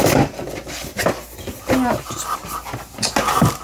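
Toy packaging being handled and set down: a string of sharp clicks and rustles from plastic and cardboard, with a few brief murmurs and breaths.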